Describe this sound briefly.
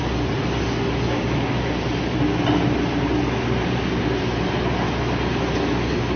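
Heavy rain pouring down as a steady, dense hiss, with a low steady rumble underneath.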